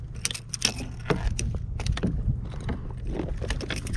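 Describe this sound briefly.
Scattered clicks, rattles and light knocks from fishing gear being handled in a plastic kayak, including a jar of Gulp bait, over a steady low rumble.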